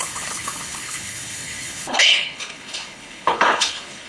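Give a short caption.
Tea things being handled: an enamel kettle lid, a porcelain teapot and glass tea glasses knocking and clinking against each other and the counter in scattered bursts.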